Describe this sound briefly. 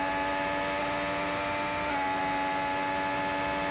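IndyCar 2.2-litre twin-turbo V6 heard through the onboard camera, running at speed with a steady note.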